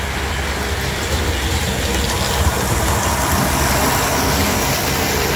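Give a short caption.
HO scale model train, CP Rail F7 A and B diesel units hauling boxcars, rolling past on the track with a steady running noise.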